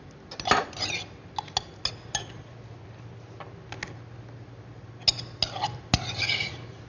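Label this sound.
spoon and bowl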